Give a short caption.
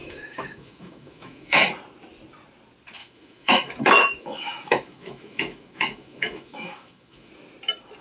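Knife and fork clinking and scraping against a ceramic platter as a beef roast is carved: scattered sharp knocks with quiet gaps between them.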